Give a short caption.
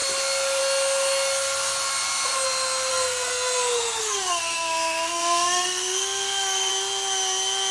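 Corded Dremel rotary tool with a cut-off blade cutting through an ATV tire's bead and its steel belts at the rim. Its high motor whine dips and rises in pitch as the blade bogs in the rubber and recovers.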